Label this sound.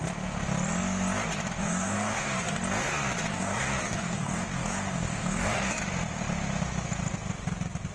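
ATV engine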